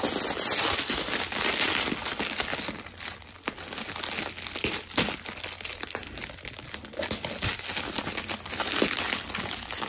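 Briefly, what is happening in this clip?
Clear plastic stretch wrap crinkling and crackling as hands pull and peel it off a bundle of tea packs.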